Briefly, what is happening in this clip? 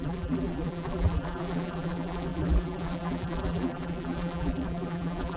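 Wind buffeting the action-camera microphone of a Kawasaki ZRX1100 under way, with the bike's inline-four engine running steadily underneath.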